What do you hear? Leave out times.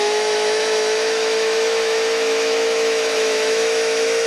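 Modified four-wheel-drive pulling truck's engine running hard at high revs as it drags a weight-transfer sled down a dirt track.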